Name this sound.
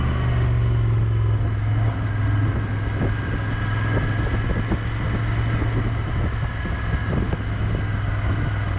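motorcycle engine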